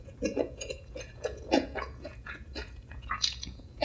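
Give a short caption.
Close-miked chewing of chewy spicy stir-fried webfoot octopus, made up of many quick wet clicks and squishes from the mouth.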